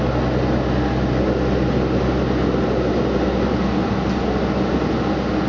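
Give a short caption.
Diesel express train running, heard from the front observation seat: a steady low engine drone under wheel and track noise.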